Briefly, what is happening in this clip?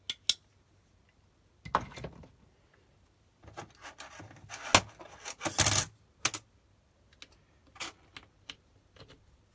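Small steel parts of a BS-0 dividing head clicking and clinking as the index plate, sector arms and crank are handled and fitted. Scattered single clicks.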